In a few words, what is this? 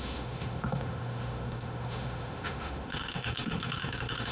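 keyboard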